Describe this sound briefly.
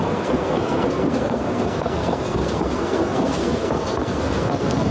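Narrow-gauge railway train running along the track: a steady rumble and rattle broken by frequent short clicks of the wheels over the rail joints.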